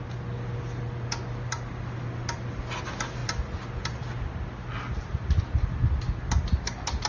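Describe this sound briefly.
Scattered small clicks and taps of handling over a steady low hum.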